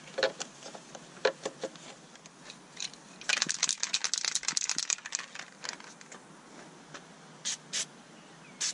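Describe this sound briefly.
Hand work on an engine: scattered clicks and knocks of parts and connectors being handled and fitted.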